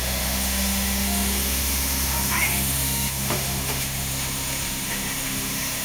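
A train standing at the platform with a steady low hum. A short voice is heard partway through.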